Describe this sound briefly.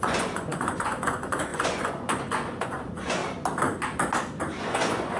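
Table tennis balls clicking off rubber paddles and bouncing on the table, many quick ticks in an irregular run through rallies and serves.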